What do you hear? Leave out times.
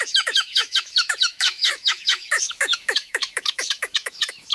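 Helmeted guinea fowl calling close by.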